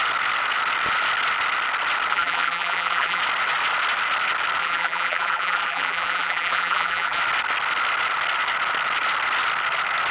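ATV engine running steadily while the quad rides over a rocky dirt trail; an even, unchanging hissy drone with no revving.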